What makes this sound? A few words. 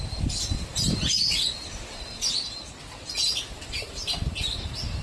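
lovebird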